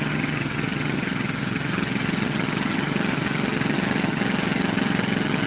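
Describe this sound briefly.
Riding lawn mower's small engine running steadily as it drives across the grass, getting a little louder as it comes closer.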